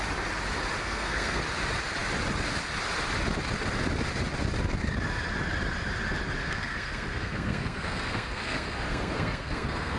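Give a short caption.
A car wading through deep floodwater on a street: a loud, steady rush and splash of water thrown up along its side.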